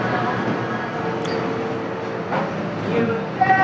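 A motor vehicle passing, a steady rumble throughout, with low voices near the end.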